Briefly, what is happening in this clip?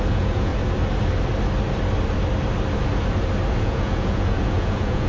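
Heavy truck's diesel engine running steadily under load on a climb, heard inside the cab with loud road and cab noise and a steady whine.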